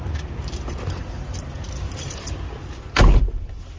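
Rustling and small clinks while climbing into a semi-truck cab, then the cab door shuts with one loud bang about three seconds in.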